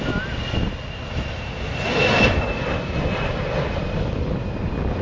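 Airbus A320's twin jet engines at takeoff power as the airliner lifts off and climbs out: a steady loud roar with a high fan whine that falls slightly in pitch and peaks about two seconds in.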